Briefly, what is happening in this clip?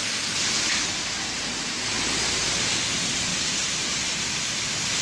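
Heavy downpour: a steady, dense hiss of rain on the road.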